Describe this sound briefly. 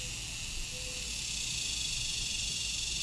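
A chorus of cicadas droning as one steady, high, hiss-like buzz, over a low rumble of road traffic.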